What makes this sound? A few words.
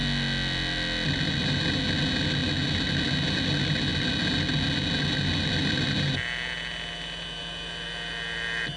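hard drive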